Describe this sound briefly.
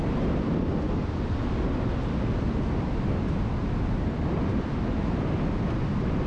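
Sea surf washing onto a sandy beach, mixed with wind buffeting the microphone; a steady noise with no distinct events.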